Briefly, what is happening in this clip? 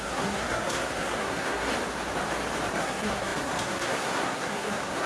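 A steady, even rushing noise, with a few light clinks of a spoon against a metal cooking pot as canned milk is poured in and stirred.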